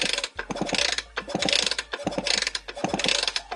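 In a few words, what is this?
motorcycle kick-starter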